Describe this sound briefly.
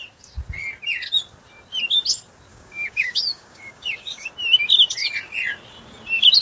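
Small birds chirping faintly.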